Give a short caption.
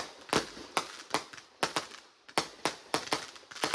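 Aerial fireworks firing continuously.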